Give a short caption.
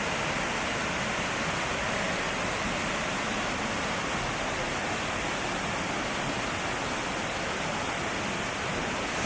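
Rushing water of a mountain stream cascading over boulders, a steady rush.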